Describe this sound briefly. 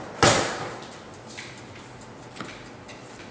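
Kitchen handling noises.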